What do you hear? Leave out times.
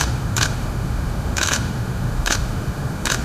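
Camera shutters clicking in rapid bursts that come and go, a dozen or so clusters of quick clicks, over a steady low hum.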